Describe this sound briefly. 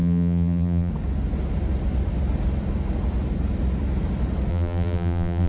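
LS1 V8 (out of a 2002 Camaro SS) accelerating hard.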